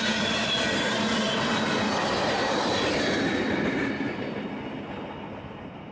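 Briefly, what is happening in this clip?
Freight train tank cars rolling past close by: steel wheels on rail, with thin high squealing from the wheels.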